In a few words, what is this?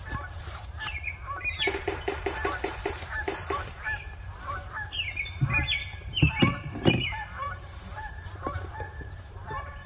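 bird calls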